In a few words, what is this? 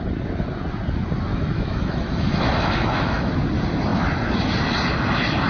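jet aircraft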